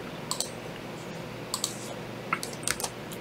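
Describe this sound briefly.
A handful of faint, irregular keystrokes on a computer keyboard as a password is typed in, over near silence.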